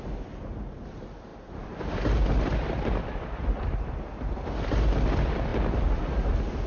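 Wind rumbling on the microphone over surf breaking on a rocky shore, swelling twice, about two and four and a half seconds in.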